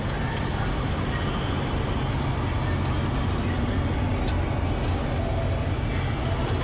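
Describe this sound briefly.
A heavy truck's diesel engine idling steadily.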